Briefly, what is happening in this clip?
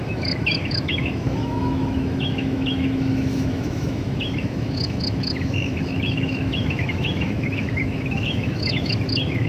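Varied bird chirps and twitters from several birds in the trees.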